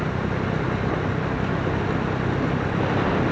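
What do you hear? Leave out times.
Small single-cylinder four-stroke motorcycle engine, a Suzuki Smash 115, running steadily at cruising speed, under heavy wind rush over the camera microphone.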